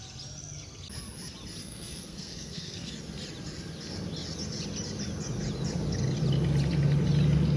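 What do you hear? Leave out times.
Outdoor ambience with scattered small bird chirps over a steady background noise.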